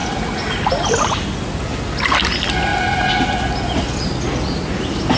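Floodwater sloshing and lapping quietly around the legs of a man wading knee-deep, with a few short splashes: one about a third of the way in and a couple near the end.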